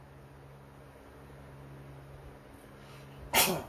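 A steady low hum, then near the end one short, loud burst of breath from a man's nose and mouth.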